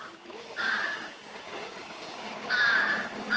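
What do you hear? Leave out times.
A crow cawing: about six short, harsh caws spaced irregularly.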